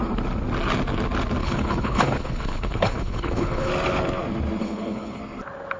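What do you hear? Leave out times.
Car running along the road, a loud steady rumble of engine and road noise with a few knocks.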